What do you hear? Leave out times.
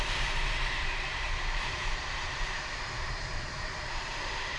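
Wind buffeting a helmet-mounted GoPro camera while cycling, with road noise from the bicycle tyres: a steady heavy rumble with a few louder gusts and a faint steady high tone through it.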